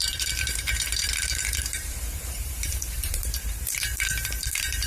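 Mustard seeds spluttering in hot oil, the tempering that starts the dish. A dense crackle of sharp little pops begins just after the seeds go in, thins out in the middle, and picks up again louder near the end.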